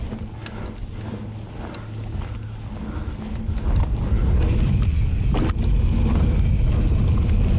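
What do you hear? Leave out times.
Steel hardtail mountain bike ridden down a dirt trail: wind buffeting the helmet camera's microphone, tyres rumbling over the ground and the bike rattling over bumps.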